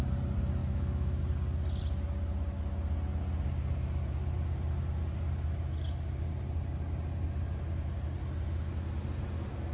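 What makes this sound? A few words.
car engine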